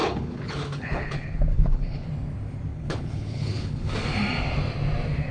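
Rustling and shifting as a person gets up off a chiropractic treatment table, with a single sharp click about two and a half seconds in, over a steady low room hum.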